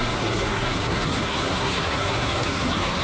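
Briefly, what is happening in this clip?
Steady rushing and bubbling of water in a large reef aquarium tank.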